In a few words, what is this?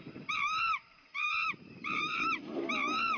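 animal call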